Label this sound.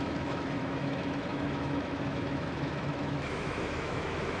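train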